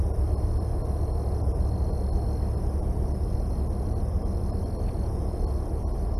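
Steady low rumble with no clear events, and a faint thin high tone coming and going over it.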